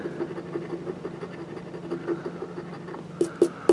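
A coin scratching the latex coating off a paper lottery scratch-off ticket: a faint, rough rasping, with a few short sharp clicks near the end.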